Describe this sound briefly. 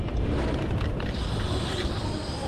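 Vending machine bill validator taking in a 1,000-yen note.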